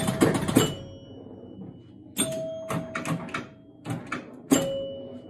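Old electromechanical pinball machine in play: several bursts of relay and switch clatter, some followed by ringing chime bells that fade out.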